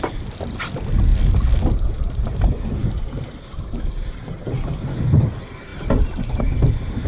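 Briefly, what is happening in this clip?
Wind rumbling on the microphone and choppy sea slapping against a boat's hull, with scattered light clicks and knocks throughout.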